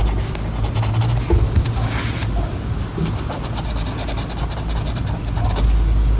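Pencil shading on drawing paper: faint, rapid scratching strokes of the graphite, stopping near the end.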